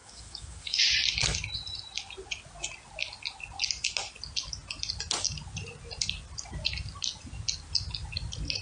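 A cat crunching dry kibble: a run of small, irregular, crisp clicks as it chews, with a few sharper cracks.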